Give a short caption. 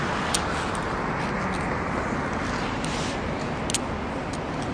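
Steady rushing noise of distant jet engines, with a few sharp clicks.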